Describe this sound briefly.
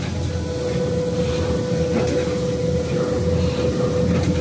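Thermoforming line and its inline scrap-film crusher with cyclone blower running.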